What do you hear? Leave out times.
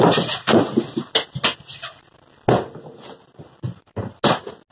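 A wooden shed floor being pried up and broken apart with a pry bar and hammer: a run of sharp knocks and short bursts of cracking wood.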